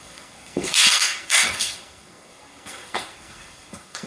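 Two loud, sharp knocks or crunches about half a second apart, about a second in, each dying away quickly, followed by a couple of fainter clicks.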